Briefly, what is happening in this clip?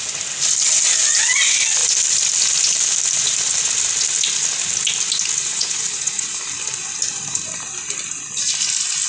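Bread pakoras deep-frying in hot oil in an aluminium kadhai on a low flame: a steady, high sizzle thick with crackles.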